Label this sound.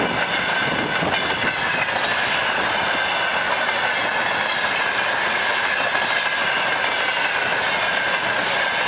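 freight train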